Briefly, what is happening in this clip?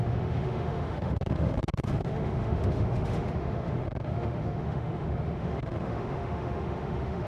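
Kenworth W900L semi truck's diesel engine running under way, a steady low drone with road noise that swells and eases a little as the truck gets moving.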